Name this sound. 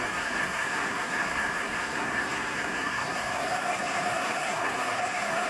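bicycle tyres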